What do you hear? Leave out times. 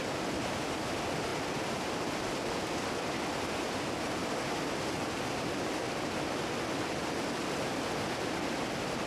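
Fast mountain stream rushing over rocks, a steady, unbroken rush of water.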